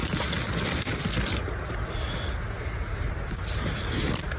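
Handling noise as a paracord bracelet is worked loose from a nylon bag's strap: soft rustling of fabric with a few light clicks.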